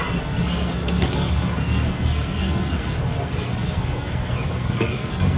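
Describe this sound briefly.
Chickens clucking on and off.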